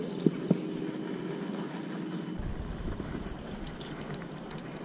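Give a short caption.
Footsteps and scuffs crunching over wet rockweed on rocks.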